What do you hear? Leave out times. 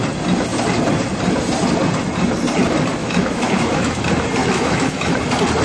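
OCS12 paper cup forming machine running a test batch of 6 oz cups: a loud, steady mechanical clatter made of many rapid clicks.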